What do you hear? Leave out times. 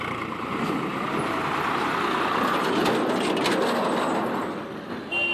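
A goods truck passing close by.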